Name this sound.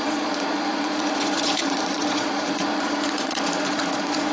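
screwdriver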